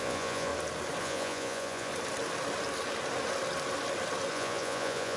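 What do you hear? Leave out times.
Battered fish pieces deep-frying in a large iron wok of hot oil: a steady sizzle, with a steady hum underneath.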